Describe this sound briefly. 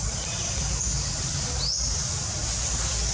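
Forest ambience: a steady high insect buzz over a low, uneven rumble.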